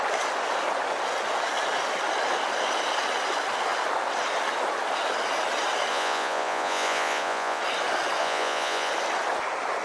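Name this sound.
river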